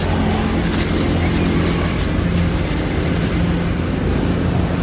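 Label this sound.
vehicle engine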